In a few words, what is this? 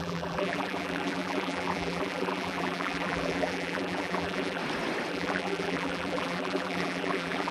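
stream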